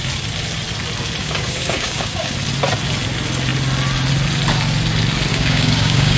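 Crispy batter crepe (khanom bueang yuan) sizzling in hot oil in a wok, a steady frying hiss, with two sharp clinks of a metal spoon about one and a half and two and a half seconds in. A low steady hum grows louder through the second half.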